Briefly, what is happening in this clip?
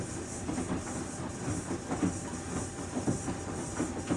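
2017 Panasonic VX6 StainMaster+ front-loading washing machine in the main wash of its Mud programme: the drum turning with the load, giving irregular knocks and clicks over a steady hiss.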